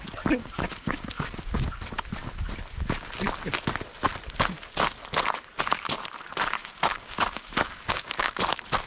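Footsteps crunching on loose gravel and pebbles at a lakeshore: a steady run of irregular crunches, several a second, from a person and leashed dogs walking over the stones.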